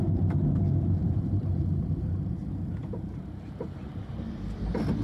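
Steady low rumble of engine and road noise inside a moving vehicle, easing a little about halfway through and rising again near the end, with a few light knocks.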